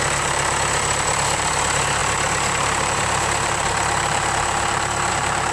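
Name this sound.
tractor engine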